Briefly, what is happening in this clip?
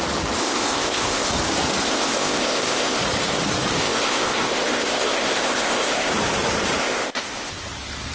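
Steady rush of running water at a koi pond.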